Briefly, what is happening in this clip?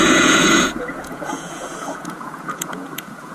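Scuba regulator breathing.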